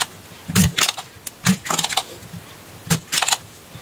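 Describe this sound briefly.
Sharp clicks of a desoldering pump, cocked and fired again and again as the transformer's pins on a microwave oven control board are desoldered.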